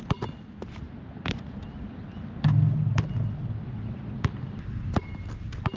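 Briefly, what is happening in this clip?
Nike Jordan Hyper Grip 4P basketball bouncing, giving sharp single impacts at uneven intervals, under a low hum that comes and goes.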